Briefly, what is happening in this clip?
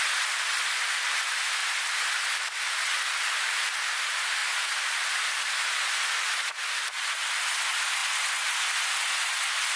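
Rushing river rapids.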